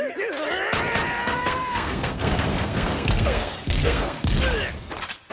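Handgun shots fired in quick succession while men yell, followed by heavy hits and short cries as blows land.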